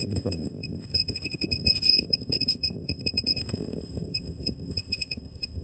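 Metal-detecting pinpointer beeping in short, same-pitched pulses, coming in quick runs and sparser near the end, as it is worked over a buried piece of zinc. Underneath, the crunch and rustle of gloved fingers digging through dry soil and stubble.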